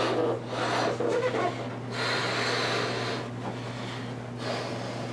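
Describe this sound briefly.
A man blowing up a balloon by mouth, with the balloon inside a latex cowl: several long, hard puffs of breath, with pauses for breath between them.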